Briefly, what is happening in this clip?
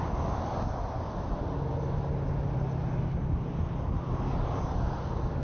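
Wind rushing over the microphone of a camera on a moving bicycle, a steady low rumble throughout.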